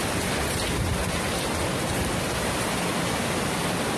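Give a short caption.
Steady rain falling, with occasional sharper ticks of drops striking nearby surfaces.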